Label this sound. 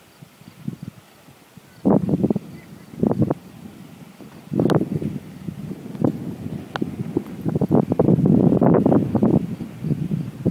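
wind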